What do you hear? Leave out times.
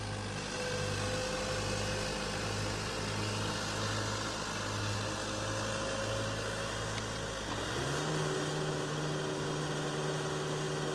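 Manitou MT1440 telehandler's diesel engine running steadily.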